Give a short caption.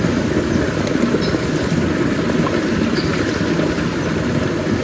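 A chilla (gram-flour pancake) cooking in ghee on a pan over a portable gas stove: a steady sizzle over the burner's even rushing noise.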